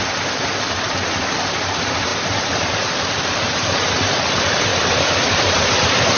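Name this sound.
waterfall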